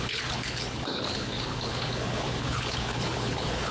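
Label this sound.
wok burner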